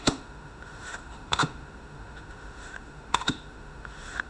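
Hockey trading cards being slid off a hand-held stack one at a time: a handful of short, sharp card clicks and snaps, several in quick pairs.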